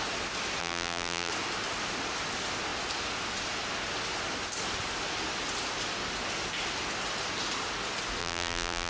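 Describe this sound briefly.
Heavy rain pouring steadily, a dense even hiss of rain hitting the street and surfaces.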